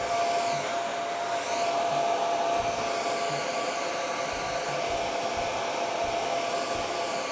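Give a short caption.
Handheld hair dryer running continuously, a rush of blown air with a steady whine, blowing into hair; the hiss shifts as the dryer is moved around the head.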